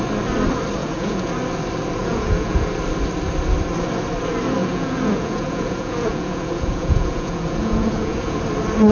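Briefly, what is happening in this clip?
Honeybees buzzing steadily as they fly in and out at the hive entrance close to the microphone.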